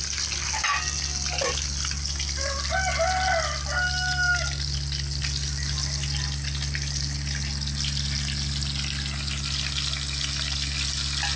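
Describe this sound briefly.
Jackfruit pieces sizzling steadily as they fry in oil in a pan, over a low hum.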